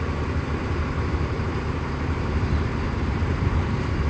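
Mercedes-Benz OH 1626 bus diesel engine idling steadily, a low even rumble.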